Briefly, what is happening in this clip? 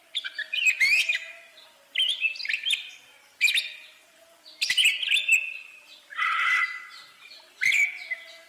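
Budgerigars chattering and warbling: a continuous run of rapid chirps, clicks and squeaky notes.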